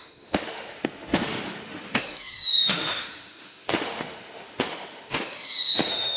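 Fireworks going off: a series of sharp bangs, with two loud whistling fireworks whose whistles fall in pitch over about a second each, one about one and a half seconds in and one about five seconds in.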